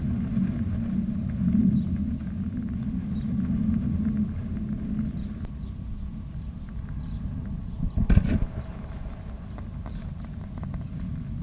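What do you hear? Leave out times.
Blue tit nestlings begging.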